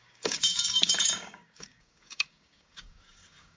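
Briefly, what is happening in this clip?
Steel cam timing chain of a Honda ATC 200S engine rattling and clinking as it is handled.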